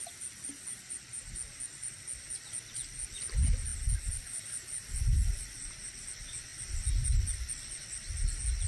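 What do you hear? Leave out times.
Insects trilling outdoors: a steady, high, fast-pulsing chirr that holds throughout.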